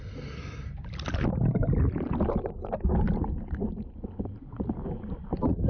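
Water splashing, then a loud splash about a second in as a swimmer ducks under. After that comes muffled underwater gurgling and bubbling with scattered clicks, heard from beneath the surface.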